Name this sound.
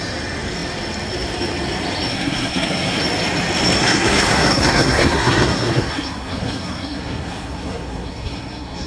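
passing vehicle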